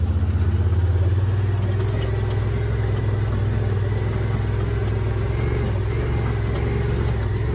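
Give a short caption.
Side-by-side utility vehicle running steadily as it drives across a rough pasture, its engine a continuous low drone, with scattered knocks and rattles from the ride.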